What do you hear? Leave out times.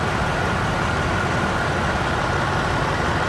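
Steady outdoor noise of idling vehicles and road traffic.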